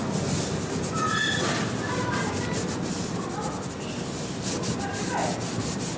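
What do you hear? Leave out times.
A paintbrush rubs polish stain (politur) in soft strokes onto a teak-veneer plywood cabinet door.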